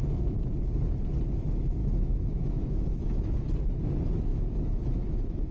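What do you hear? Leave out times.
Jet airliner on the runway heard from inside the cabin: a loud, steady, deep rumble of engines and wheels.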